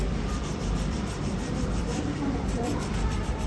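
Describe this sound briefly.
Dip-powder coated fingernails being filed by hand, a steady rubbing rasp that goes on without a break.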